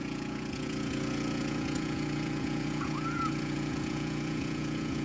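Small engine of a Bolens ride-on lawn tractor running steadily, a little louder from about a second in.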